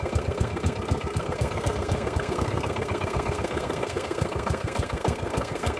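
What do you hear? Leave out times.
Small engine of a motorised outrigger fishing boat running steadily under way, with a fast, even beat.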